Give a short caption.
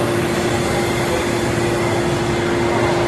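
Busy train-station concourse ambience: a steady droning hum that holds one constant pitch throughout, with faint voices of passers-by in the background.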